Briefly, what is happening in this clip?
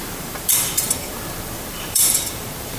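Brass thurible (censer) swung to incense the Gospel book.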